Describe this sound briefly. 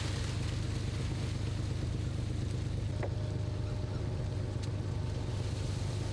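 A fishing boat's engine running steadily with a low drone.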